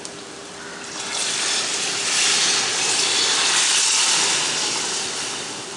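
Water poured from a steel vessel into a pressure cooker full of rice, splashing and gurgling as it pools, building to its loudest about four seconds in and then tailing off. A sharp metal clink with a short ring near the end.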